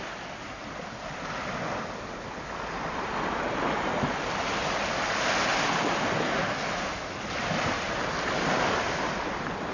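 Baltic Sea surf breaking on the beach, a steady wash of waves that swells and eases over a few seconds, with wind buffeting the microphone.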